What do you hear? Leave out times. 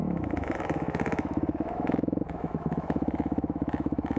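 Enduro motorcycle engine running at low revs.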